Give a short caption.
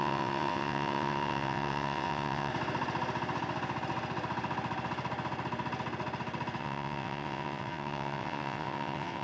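Single-cylinder diesel engine of a VST Shakti 130 DI power tiller running steadily under load while its rotary tiller churns deep paddy mud.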